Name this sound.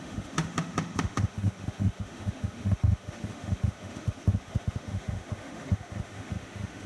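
simmering sauce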